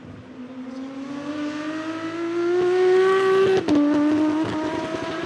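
Aston Martin Vulcan AMR Pro's naturally aspirated V12 accelerating hard past, rising in pitch and loudness. A quick upshift about three and a half seconds in drops the note, and it climbs again.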